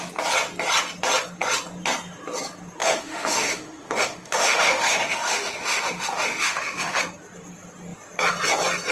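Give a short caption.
A spatula scrapes and stirs a thick gram-flour (besan) and ghee paste around a coated kadai in quick, repeated rasping strokes.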